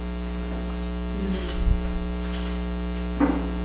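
Steady electrical mains hum with a buzzy stack of overtones in the recording, left bare in a pause between spoken sentences, with a faint brief noise about two seconds in.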